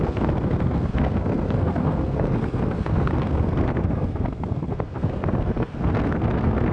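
Wind buffeting the microphone on a moving bus, over the steady rumble of the bus on the road.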